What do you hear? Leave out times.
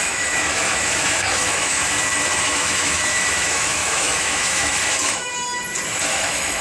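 Homemade robotic wet mop's drive motors running steadily as it rolls across a tile floor, with a faint steady whine.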